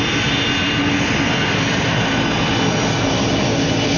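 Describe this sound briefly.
Twin Honeywell TFE731 turbofans of a Gulfstream G150 business jet.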